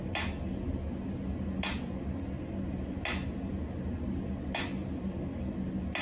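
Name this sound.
metronome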